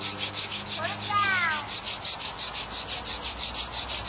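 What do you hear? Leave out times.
Hand-drill friction fire: a wooden spindle spun back and forth between the palms, grinding into a wooden hearth board with a fast, steady rhythmic rasp.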